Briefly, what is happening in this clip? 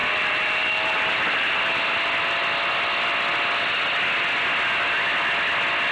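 Zündapp M50 Bergsteiger moped's 50 cc two-stroke engine running under way.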